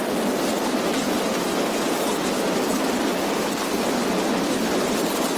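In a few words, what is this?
wind noise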